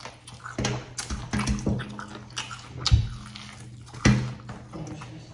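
A person biting and chewing sauced fried chicken wings: irregular wet smacks and clicks of mouth and teeth, with no words.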